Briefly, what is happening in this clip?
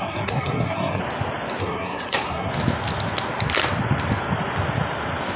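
Small cardboard retail box and its plastic insert being handled and pried open: scattered light clicks and rustles.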